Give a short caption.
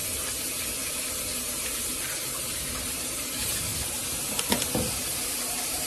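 Tap water running steadily into a sink, starting and stopping abruptly, with a few light knocks along the way.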